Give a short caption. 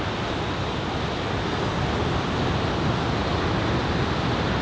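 Ocean surf breaking and washing in as a steady, even wash of noise.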